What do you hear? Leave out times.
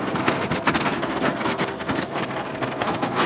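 Wind buffeting a phone microphone on a moving motorbike, with the bike's engine hum steady underneath.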